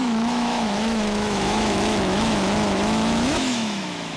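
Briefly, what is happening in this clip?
Diesel pickup truck engine at full throttle pulling a sled, its pitch wavering up and down as it works and building louder to a peak.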